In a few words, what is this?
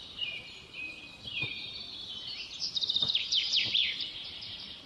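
bird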